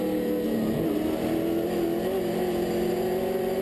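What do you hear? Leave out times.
Late model stock car's V8 racing engine at speed, heard from inside the cockpit.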